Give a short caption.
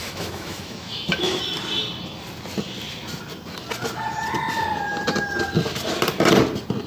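A cardboard box being opened by hand: flaps and a cardboard insert bumped, scraped and pulled out, with scattered sharp knocks.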